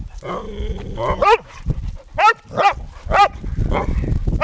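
Boxer dogs play-fighting: about five short, high-pitched barks, spaced a half-second to a second apart.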